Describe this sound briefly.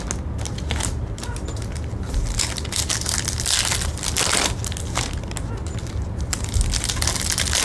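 Trading card packs being ripped open by hand, with foil wrappers tearing and crinkling in irregular bursts.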